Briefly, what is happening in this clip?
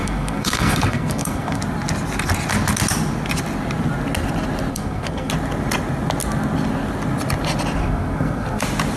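Scattered sharp clicks and taps from handling the parts of an opened laptop.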